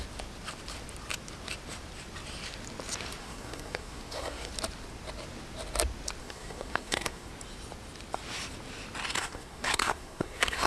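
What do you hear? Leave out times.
Carving tools cutting wood as a wooden spoon is carved.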